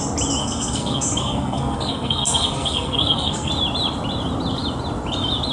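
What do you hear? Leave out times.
Birds calling.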